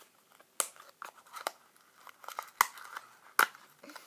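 Tissue paper crinkling and rustling as small cardboard accessory boxes are opened and handled, with several sharp clicks and taps.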